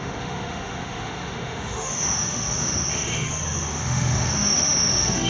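Steady low background rumble, with a thin, high, steady whistling tone that starts about two seconds in and lasts about three and a half seconds.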